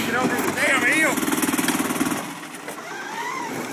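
Gas golf cart engine running hard under load as the cart tries to climb a loose chert pile, then falling away about two and a half seconds in as the climb fails.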